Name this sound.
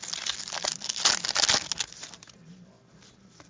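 card pack wrapper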